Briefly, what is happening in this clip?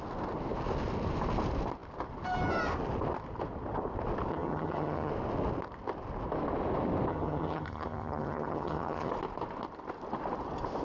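Fireworks salvos going off across the city: many sharp pops and bangs, near and far, over a steady low rumble.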